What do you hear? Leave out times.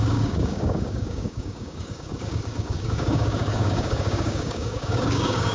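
Motorcycle engine running while riding slowly over a wet, potholed road.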